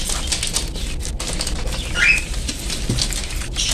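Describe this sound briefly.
Cockatiels feeding on spinach leaves over newspaper: scattered pecking, rustling and scuffling, with a few brief chirps and a low steady hum underneath.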